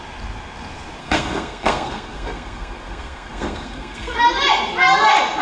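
Two sharp knocks about half a second apart, then young voices starting up near the end and growing louder.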